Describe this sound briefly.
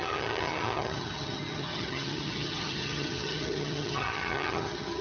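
CSX freight train's diesel locomotives rumbling closer and growing louder.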